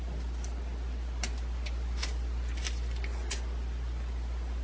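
About five faint, sharp clicks of small metal parts being handled, spaced irregularly, over a steady low hum.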